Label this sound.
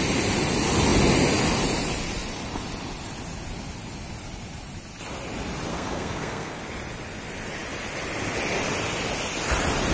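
ocean waves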